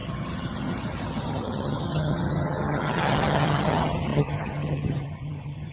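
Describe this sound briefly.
Car driving past close by on a road.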